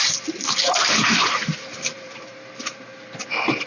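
A foil trading-card pack wrapper being torn open and crinkled by hand. It is loudest in the first second or two, then dies down to a few light rustles and clicks.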